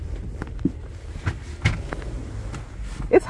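A few light clicks and knocks from handling and movement in a vehicle seat over quiet room tone, with a brief low murmur at the start and a woman's voice near the end.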